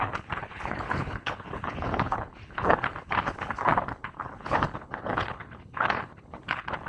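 A person's footsteps at a steady walking pace, about two steps a second, over a low steady background rush.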